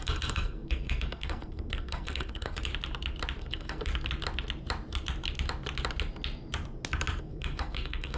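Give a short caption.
Steady typing on a Praxis IM mechanical keyboard with lubed Gateron X linear switches, PBT keycaps and a top-mounted aluminium plate with flex cuts: a dense stream of crisp key clacks, broken now and then by short pauses.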